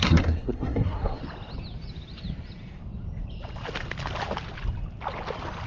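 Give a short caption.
Water splashing and sloshing around a fishing kayak in irregular bursts, over a steady low rumble.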